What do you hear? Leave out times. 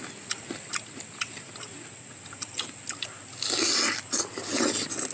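People biting and chewing crisp, juicy star fruit slices: many small wet clicks and smacks, with several louder crunching bites.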